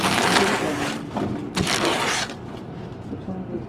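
Trading cards and their packaging rustling and crinkling as they are handled, in two bursts, the first over about the first second and the second around two seconds in.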